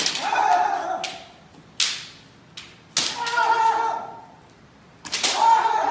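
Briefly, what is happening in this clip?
Kendo fencers shouting kiai.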